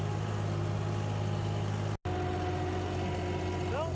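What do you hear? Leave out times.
John Deere compact tractor's diesel engine running steadily as it is driven, heard from the driver's seat.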